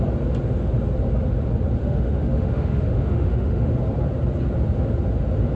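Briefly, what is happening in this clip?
Cabin running noise of an E531-series electric train at speed: a steady low rumble of wheels on rail with a faint steady hum.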